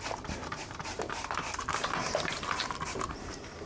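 Cloth wiping cleaner across a glass lightboard, making faint, irregular short squeaks and rubbing strokes, loudest around the middle.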